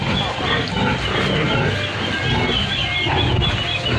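Farmyard animal sounds from a netted run of native chickens: a rapid series of short high chirps over lower, denser animal calls.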